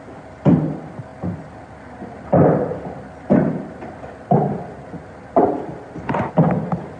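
Horse's hooves striking a wooden ramp obstacle at a walk: a series of hollow knocks, roughly one a second, coming closer together near the end.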